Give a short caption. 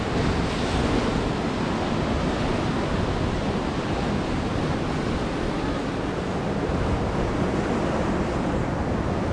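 Surf washing onto a sandy beach, a steady rush of breaking waves, with wind buffeting the microphone.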